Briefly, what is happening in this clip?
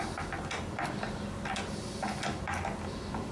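Light, irregular metallic clicks and taps of a thin metal pin being worked against and into a glass patch door lock's metal case, spread unevenly throughout, with short busier spells.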